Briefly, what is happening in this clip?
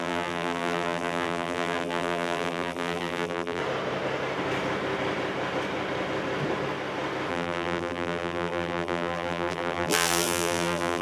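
Cummins L10 diesel engine of a rollback truck running steadily with the PTO engaged, driving the hydraulic pump that slides and tilts the bed.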